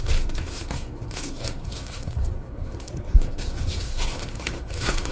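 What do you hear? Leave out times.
Foil trading-card pack wrappers crinkling and tearing as packs are ripped open by hand, in a long run of irregular crackles.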